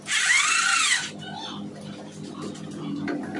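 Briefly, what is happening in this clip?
Screwdriver scraping and squeaking against wiring terminal screws in a generator control panel, in four short bursts, over a steady low hum.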